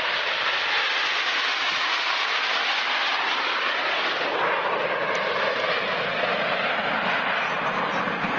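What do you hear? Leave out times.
A formation of Snowbirds CT-114 Tutor jet trainers flying low past the field. Their turbojets make a loud, steady roar, with a whine that slides lower as they go by.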